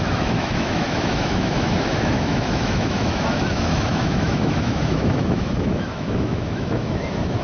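Ocean surf washing onto the beach, with steady wind buffeting the microphone.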